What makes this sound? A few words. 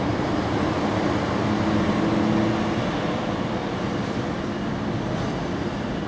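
background noise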